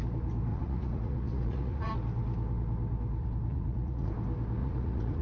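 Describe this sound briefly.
Charter fishing boat's engine running at a steady, deep hum.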